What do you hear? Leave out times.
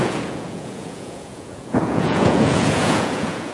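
Ocean surf.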